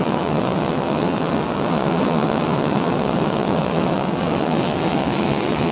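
River rapids: fast brown water rushing steadily over and between rocks.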